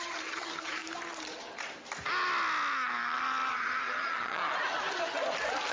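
A man's long drawn-out shout, falling in pitch, starting about two seconds in over audience noise. Before it a steady held whine stops about a second in, followed by a short click.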